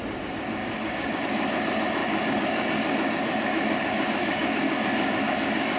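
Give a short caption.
Diesel multiple unit running through the station, a VT614 railcar with steady engine and wheel noise.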